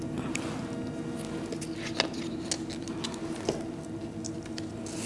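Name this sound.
craft supplies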